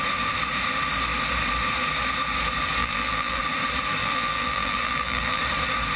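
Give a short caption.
Onboard sound of a Comp-ARF Flash RC jet's turbine.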